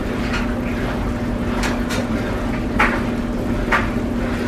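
Silicone spatula stirring diced apples in a skillet of cinnamon-sugar juice, with a short scrape against the pan about once a second over the soft simmer of the juice.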